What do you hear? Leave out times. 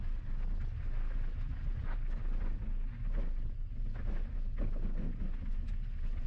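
Mountain bike rattling and knocking as it rides over a rough dirt trail, with a heavy low rumble of wind buffeting the microphone.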